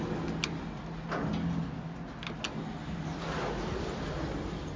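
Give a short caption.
Hitachi elevator car doors sliding.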